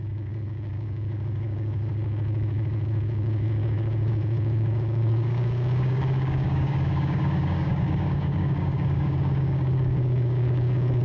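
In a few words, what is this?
race car engine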